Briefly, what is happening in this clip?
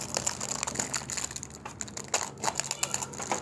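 Clear plastic wrap crinkling and crackling in irregular bursts as it is cut open and pulled off a new motorcycle cylinder. A steady low hum runs underneath.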